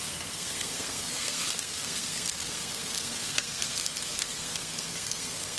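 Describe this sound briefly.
Diced vegetables and shredded chicken sizzling in a hot pan as they are stir-fried, with the spatula scraping through them. Now and then there is a sharp tick of the spatula against the pan.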